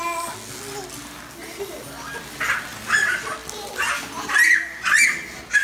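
Young children's wordless voices as they play: calls and high-pitched squeals, loudest in the second half.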